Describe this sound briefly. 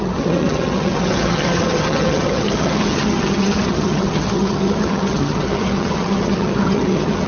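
A dense swarm of honeybees buzzing steadily in the air around a lifted honeycomb.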